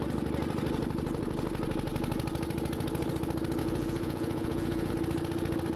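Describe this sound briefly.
Single-cylinder diesel engine of an irrigation pump set running steadily, with an even, rapid firing beat.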